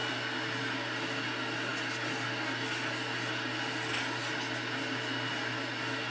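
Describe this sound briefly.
Steady mechanical hum of a running machine, with a low drone and a faint steady higher tone under it.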